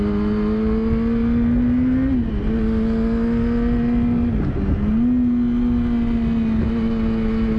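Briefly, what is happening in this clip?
Sport motorcycle engine pulling steadily on a climbing mountain road.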